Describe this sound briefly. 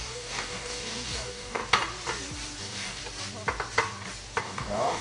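Strips of pork, bell pepper and onion sizzling in a frying pan over a gas flame as the stir-fry is tossed and stirred.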